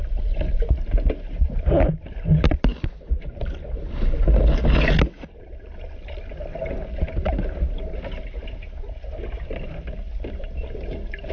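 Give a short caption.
Underwater water noise as picked up through a camera housing.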